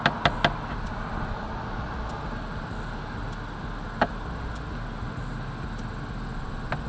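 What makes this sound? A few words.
pouring oil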